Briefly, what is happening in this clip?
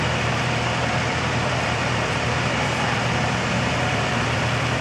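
Idling emergency-vehicle engines, a steady low drone.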